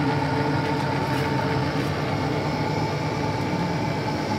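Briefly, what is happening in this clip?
Kearney & Trecker Rotary Head D milling machine running, a steady mechanical hum from its motor and gearing with a few constant tones.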